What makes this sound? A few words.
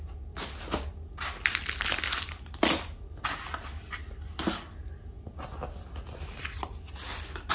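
paper rustling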